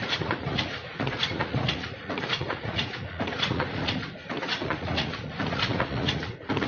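Folder-gluer feeding corrugated cardboard blanks: a steady mechanical rumble with sharp clacks recurring about two to three times a second as the machine runs.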